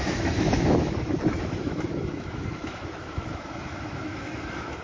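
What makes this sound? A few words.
freight train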